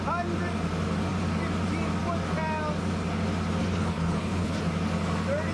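A loud, steady low mechanical drone that holds its pitch without revving, with faint voices in the background.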